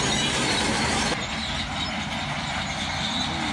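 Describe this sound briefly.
Bulldozer working, its engine running under the metallic squealing and clanking of its steel tracks.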